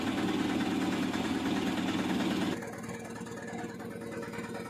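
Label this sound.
air compressor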